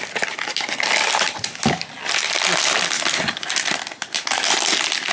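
A sealed foil-lined plastic blind bag crinkling as it is taken out of its cardboard box and handled: a dense run of crackles, with a short lull about one and a half seconds in.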